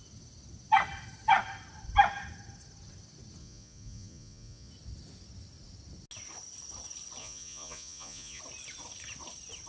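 Three short dog barks in quick succession. Then, after a sudden change about two-thirds through, a steady high insect drone with many quick chirps over it.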